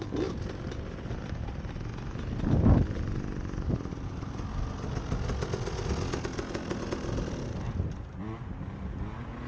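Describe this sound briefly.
Off-road engines revving up and down over and over as a four-wheeler and a dirt bike ride a dirt track.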